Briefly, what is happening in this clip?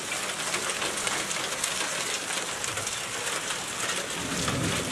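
Hailstorm: hailstones and rain pelting down on hard ground in a steady, dense patter.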